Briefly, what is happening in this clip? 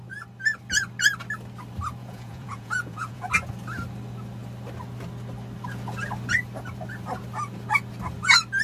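Young puppies whimpering and squeaking in clusters of short, high cries as they push in under the mother dog to nurse, begging for milk. A steady low hum runs underneath.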